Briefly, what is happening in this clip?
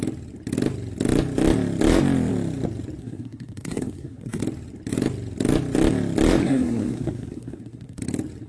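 Motorcycle engine revved again and again, the pitch falling back after each blip, with a rattly clatter.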